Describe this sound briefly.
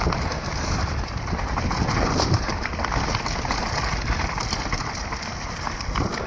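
Bike ridden fast down a rocky dirt forest trail, heard from a rider-mounted camera. Wind buffets the microphone, tyres rumble over dirt and stones, and the bike rattles with sharp knocks over bumps.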